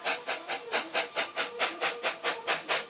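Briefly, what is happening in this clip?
Small narrow-gauge steam locomotive working a passenger train.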